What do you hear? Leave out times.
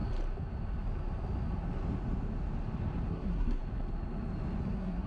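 Steady wind and road noise from a bicycle-mounted camera while riding: a constant low rumble of wind on the microphone, with faint steady tones above it.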